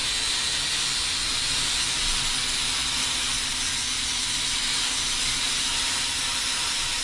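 DeWalt angle grinder grinding down a lump of weld on steel: a steady hiss of the disc on the metal over the motor's whine, with a few slightly louder scrapes near the end.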